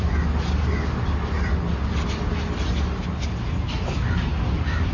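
Birds calling a few times, short repeated calls over a steady low rumble.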